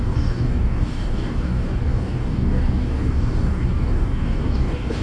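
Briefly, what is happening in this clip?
Outdoor ambience: a steady low rumble with faint, scattered bird chirps.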